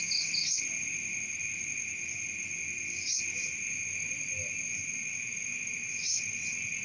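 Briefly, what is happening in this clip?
Night insects: a steady high cricket trill.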